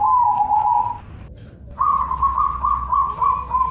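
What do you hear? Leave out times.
Zebra doves (perkutut) cooing.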